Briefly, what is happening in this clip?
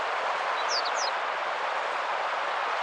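Steady rush of flowing river water, with a few short, high bird chirps on top.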